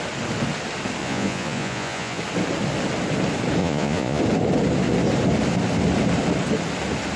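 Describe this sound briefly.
Rolling thunder over steady rain.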